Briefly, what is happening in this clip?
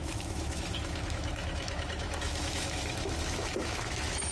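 Engine of a vintage Ruston-Bucyrus 19-RB cable excavator running steadily, with bouts of louder clattering and rushing noise as the machine works.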